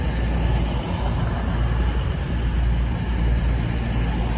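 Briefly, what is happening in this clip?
EMR Class 222 Meridian diesel multiple unit passing at speed.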